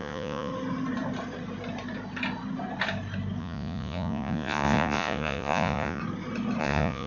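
JCB tracked excavator's diesel engine running steadily, with several loud knocks and scrapes about four and a half to six and a half seconds in as the bucket digs into the soil.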